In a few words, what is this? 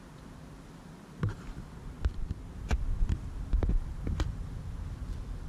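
thumps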